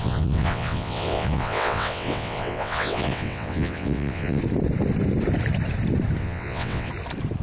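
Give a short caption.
Gusty wind buffeting the phone's microphone: a low rumble that swells and fades.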